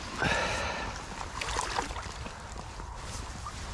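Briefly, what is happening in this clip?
Water sloshing and splashing at the river's edge around a landing net, with scattered knocks and rustles from handling close to the microphone.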